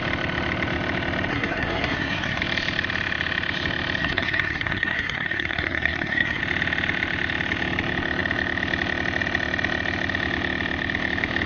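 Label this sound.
dirt bike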